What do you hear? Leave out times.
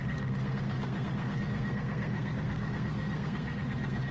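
PzH 2000 self-propelled howitzer's MTU V8 diesel engine idling.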